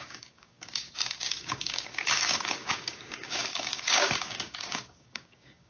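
A Donruss Optic trading-card pack's foil wrapper being torn open and handled: a quick run of crackles over several seconds, loudest about three and a half seconds in.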